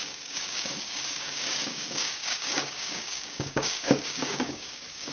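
Clear plastic packaging bags crinkling and rustling as they are handled and pulled out of a foam and cardboard box insert, with a few short knocks around three and a half to four and a half seconds in.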